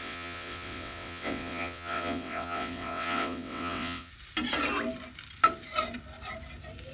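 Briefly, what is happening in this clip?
Spice paste sizzling in a black iron kadai.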